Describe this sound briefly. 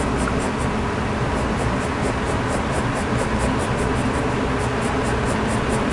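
Coloured pencil shading on sketchbook paper.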